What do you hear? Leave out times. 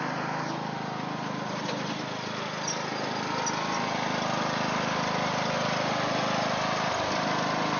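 John Deere riding lawn mower's engine running steadily as the mower drives across the grass, pulling a person towed behind it. There are a few brief clicks along the way.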